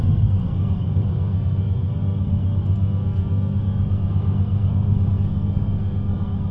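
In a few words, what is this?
bus engine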